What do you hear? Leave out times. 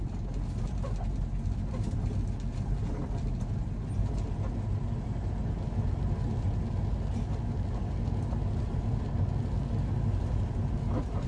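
Truck engine running with road noise, heard from inside the cab while driving in traffic: a steady low rumble that swells a little a couple of times early on.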